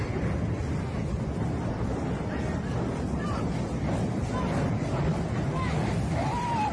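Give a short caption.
Cruise ship colliding with a quay and a moored river boat, heard as a loud, continuous rumbling noise with wind buffeting the phone microphone. People's voices shout faintly through it.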